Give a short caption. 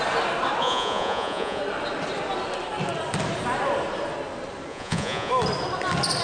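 Indoor basketball game play echoing in a large hall: the ball bouncing on the hardwood court.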